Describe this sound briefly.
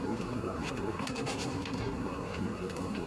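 A person eating with a fork: chewing.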